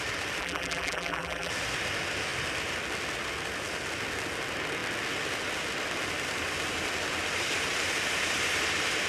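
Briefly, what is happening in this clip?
Wolff 'Royal Touch' cone fountain firework, a 100-gram ground volcano, spraying sparks with a steady hiss that slowly grows louder as it burns.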